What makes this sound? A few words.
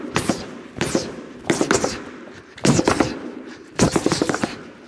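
punching pad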